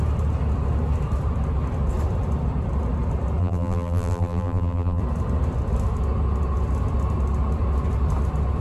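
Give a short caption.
Volvo B7TL double-decker bus with a ZF automatic gearbox, heard from inside while it drives.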